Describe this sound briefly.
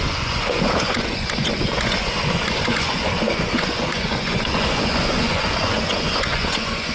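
Mountain bike rolling down a dirt forest singletrack: tyre rumble on the trail with wind buffeting the camera microphone, and many short rattles and clicks from the bike over bumps and roots.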